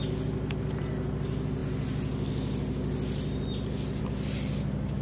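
A steady low engine hum, with three or four short rattling hisses of pesticide granules shaken from a plastic bottle onto soil.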